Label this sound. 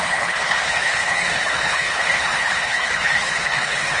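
motorcycle engine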